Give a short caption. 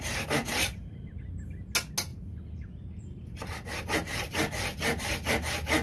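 Wipro folding saw cutting a wooden board by hand with rapid back-and-forth strokes.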